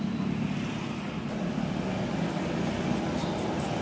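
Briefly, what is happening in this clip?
A steady low hum in the background.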